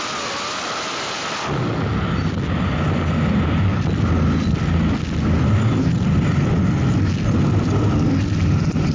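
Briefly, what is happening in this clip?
Supercharged Hemi V8 of an Outlaw 10.5 Valiant drag car at full throttle down the strip: a dense, loud roar with a faint rising whine.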